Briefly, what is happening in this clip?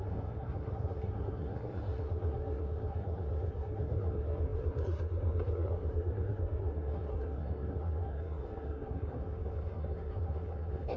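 Semi truck's diesel engine running steadily at low speed, heard inside the cab as the truck creeps forward, a deep continuous rumble.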